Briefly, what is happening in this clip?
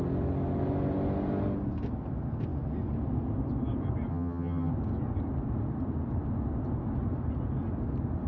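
Supercharged 6.2-litre V8 of a Dodge Durango SRT Hellcat, heard from inside the cabin while driving. The engine note climbs and drops with the throttle several times over steady road noise.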